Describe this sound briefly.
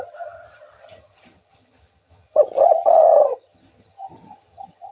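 Spotted dove cooing.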